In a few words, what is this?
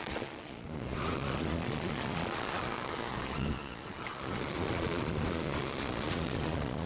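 ocean waves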